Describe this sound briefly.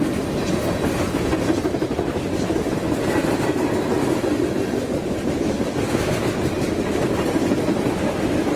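Freight train's covered hoppers and tank cars rolling past at close range: a steady rumble of steel wheels on rail, with repeated clicks as the wheels pass over the track.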